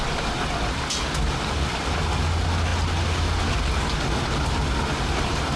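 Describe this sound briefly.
Steady rain falling, with a few sharp ticks of drops.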